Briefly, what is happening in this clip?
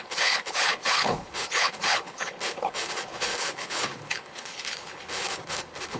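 Wood being worked by hand, back and forth.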